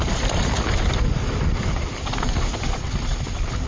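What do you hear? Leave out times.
Mountain bike descending a dirt singletrack at speed: wind buffeting the camera's microphone over the rumble of knobby tyres on packed dirt, with a few brief rattles and clatters from the bike over rough ground.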